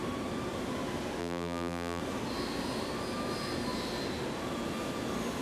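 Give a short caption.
Steady machinery and ventilation hum of a workshop.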